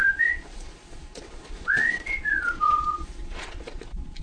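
A man whistling a slow tune, quietly: a phrase of notes stepping upward, a short pause, then a higher phrase that steps back down.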